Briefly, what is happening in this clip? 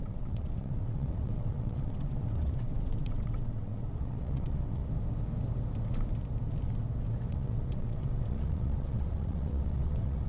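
Airport bus heard from inside the passenger cabin while riding: a steady low rumble of engine and road.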